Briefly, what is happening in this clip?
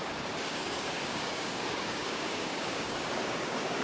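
Shallow rocky stream running over a small cascade.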